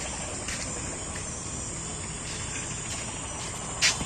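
Crickets trilling steadily, one constant high-pitched note over low background noise, with a few faint clicks.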